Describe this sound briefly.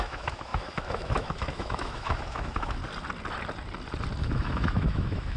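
Mountain bike descending a dirt singletrack: tyre noise and rattling of the bike over roots and stones, with wind buffeting the microphone in surges.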